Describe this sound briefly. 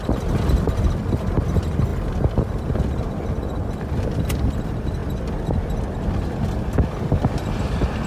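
Vehicle driving along an unpaved dirt road, heard from inside: a steady low rumble of tyres and engine, wind buffeting the microphone, and frequent knocks and rattles from bumps in the road.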